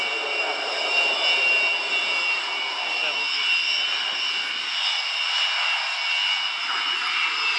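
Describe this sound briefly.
Twin Lyulka AL-31F turbofans of a Sukhoi Su-27UB at taxi power: a steady high-pitched whine made of several tones over a rushing hiss.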